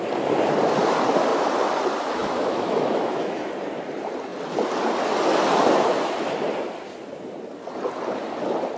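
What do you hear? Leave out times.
Small waves breaking and washing up a sandy beach.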